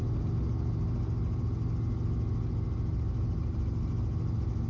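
Robinson R44 helicopter heard from inside the cabin while climbing out after takeoff: a steady low drone of engine and rotors, made of several fixed low tones that do not change.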